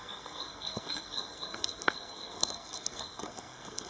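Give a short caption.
Steady rush of a shallow stream.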